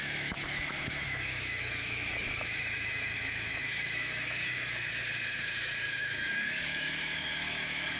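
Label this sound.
quad bike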